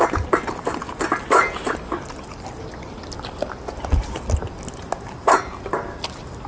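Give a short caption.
A German shepherd–pit bull mix chewing and crunching raw meat and bone from a stainless steel bowl.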